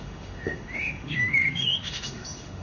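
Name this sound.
bird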